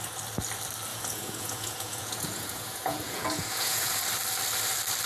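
Cumin seeds and sliced onion sizzling and crackling in hot mustard oil in a metal pan while a wooden spoon stirs them. The sizzle gets louder about four seconds in.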